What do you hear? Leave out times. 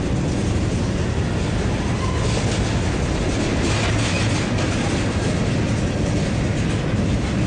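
Freight train cars rolling past at close range: a steady loud rumble with irregular wheel clacks over the rails.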